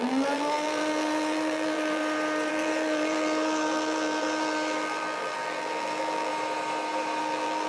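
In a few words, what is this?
popcorn maker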